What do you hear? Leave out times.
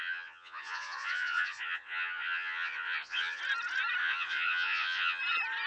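A flock of birds calling continuously in a dense chatter of many overlapping short calls.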